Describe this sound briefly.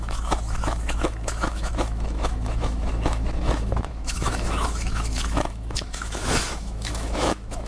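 Close-miked crunching of white powdery ice being bitten and chewed: many quick, crisp, irregular crackles.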